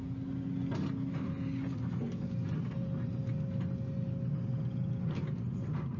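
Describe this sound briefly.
Case excavator's diesel engine running steadily under working load.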